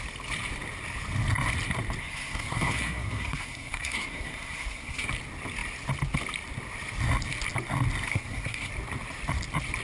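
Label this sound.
paddles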